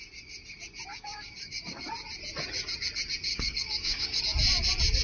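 Cicadas singing: a fast, evenly pulsing high buzz that grows louder and then cuts off suddenly.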